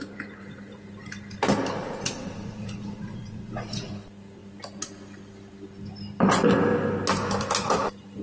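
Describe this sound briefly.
Clicking and clattering of a plastic wall socket and its wires being handled and fitted by hand.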